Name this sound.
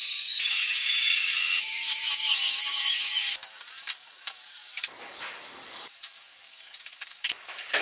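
bandsaw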